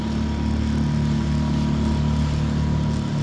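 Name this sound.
boat motor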